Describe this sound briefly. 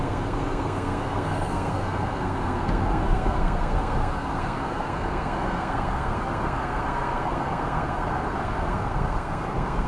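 A car driving, heard from inside the cabin.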